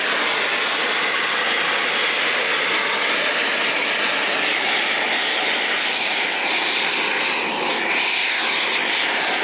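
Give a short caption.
Gas roofing torch burning with an open flame, heating torch-on bitumen felt.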